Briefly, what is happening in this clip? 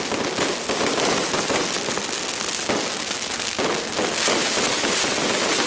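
Barrage of aerial fireworks going off overhead: a dense, unbroken run of bangs, pops and crackling.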